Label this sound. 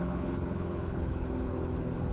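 siren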